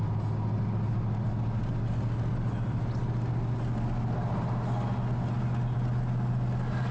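Engine and road noise heard from inside a moving vehicle's cabin: a steady low drone with the rush of tyres and wind.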